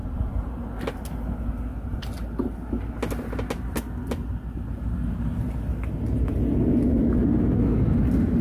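Handling noise as a hooked crucian carp is swung in on a pole rod and grabbed by hand: scattered sharp clicks and knocks over a steady low rumble, which swells in the second half, with a louder knock near the end.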